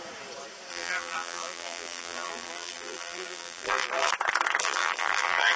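Indistinct talking among a group of people. About four seconds in, it gives way suddenly to a much louder stretch of sharp crackling clicks mixed with a voice from a handheld microphone and portable amplifier being handled and switched on.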